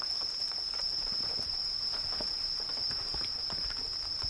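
A steady, unbroken high-pitched chorus of night insects, with a few faint crunching steps on dry leaf litter.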